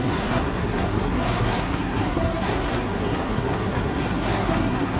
Poznan, Grand Theater - vending machine
growling of a snacks vending machine (sony d50)